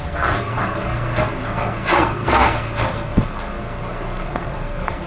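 A drink sipped through a straw from a small plastic cup: two short, faint slurps close together about two seconds in.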